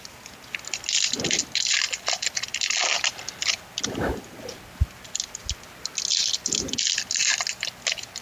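Foil wrapper of a Bowman baseball card pack crinkling and tearing as it is pulled open by hand, in quiet irregular bursts of crackle.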